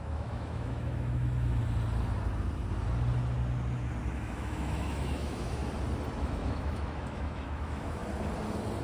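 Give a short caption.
Highway traffic passing at speed: tyre and engine noise from cars and trucks.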